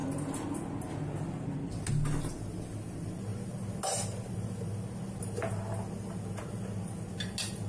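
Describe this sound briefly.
Stainless-steel kitchen vessels and a metal-lidded jar knocking and clinking as they are handled: about five sharp clanks.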